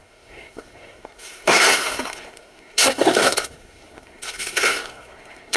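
Metal shovel scraping up gravelly sand off bedrock and tipping it onto a hand-held drywasher's metal screen, in several short gritty crunches about a second apart.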